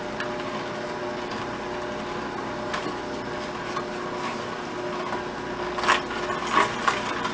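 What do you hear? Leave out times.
Vertical slow (masticating) juicer running with a steady motor hum.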